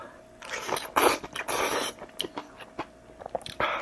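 Close-miked eating: a mouthful of kimchi ramen being bitten and chewed, loudest in the middle second or two, with a few sharp wet clicks near the end.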